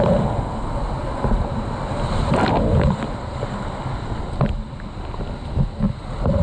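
Rushing whitewater of a river in flood, with wind buffeting the microphone and irregular splashes and knocks of paddle strokes hitting the water and the kayak, loudest about two seconds in and near the end.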